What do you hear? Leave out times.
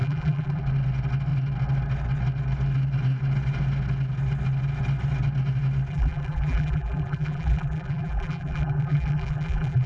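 Wolf Pitts Pro aerobatic biplane's piston engine running steadily at low power on the ground, propeller turning, a constant low drone without any rise or fall in revs, heard close up from outside the airframe.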